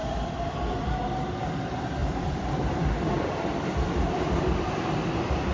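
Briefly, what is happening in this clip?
Hokuso Railway 7300-series electric train pulling away: its traction motors whine, rising in pitch as it accelerates, over the rumble and clatter of wheels on the rails.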